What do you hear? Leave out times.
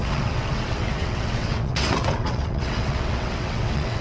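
Metal tongs and utensils clinking and clattering as they are handled and dropped into a plastic dish rack, over a steady machinery hum.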